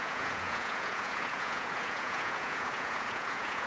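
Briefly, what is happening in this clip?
Members of a parliamentary assembly applauding: steady, dense clapping from a large audience.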